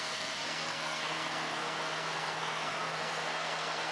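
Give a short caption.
Handheld electric belt sander running steadily as it sands a long curved wooden board.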